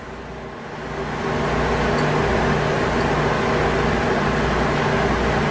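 Ship's engine-room machinery running with a steady drone, which gets louder about a second in and then holds.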